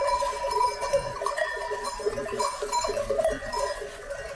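Many livestock bells on a flock of sheep ringing together continuously, a jumble of overlapping tones.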